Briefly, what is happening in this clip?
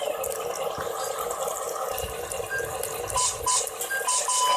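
Scale RC Hino 700 dump truck's motor and gearbox whining, the pitch rising and falling as it pushes through mud and climbs a bank under a load of rocks.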